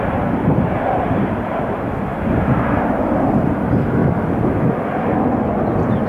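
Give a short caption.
Airbus A321 jet airliner's engines, a steady loud rumble.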